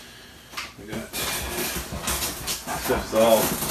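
Rustling and crinkling of packing material and wrapping as hands dig through a box, starting about one and a half seconds in, with low muttered speech near the end.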